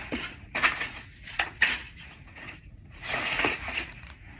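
Rustling and light knocks of handling as baby clothes are pulled out of a cardboard box: several short sharp rustles in the first two seconds, then a longer rustle a little after three seconds in.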